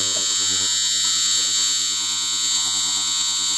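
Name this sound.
tattoo machine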